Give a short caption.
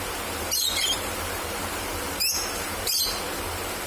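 Java sparrows calling.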